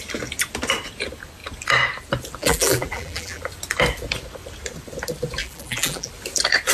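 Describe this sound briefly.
Close-miked chewing and sucking of beef bone marrow. Small clicks run throughout as a metal pick works inside the bone, and there are several louder sucking sounds.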